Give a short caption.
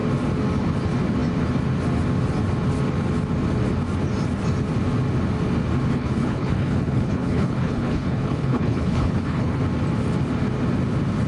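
Cabin noise of an Airbus A350-900 taxiing: a steady low rumble from its Rolls-Royce Trent XWB engines at taxi power and the rolling airframe, with a couple of faint steady hums above it.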